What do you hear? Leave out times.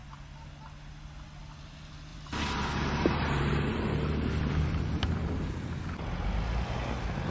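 An SUV pulling a horse trailer drives past.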